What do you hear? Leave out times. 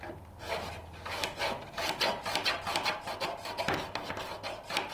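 Pencil scratching marking lines on a small metal disc along a steel rule and combination square, in a run of short strokes with light knocks as the square is moved and set down. A low steady hum sits underneath.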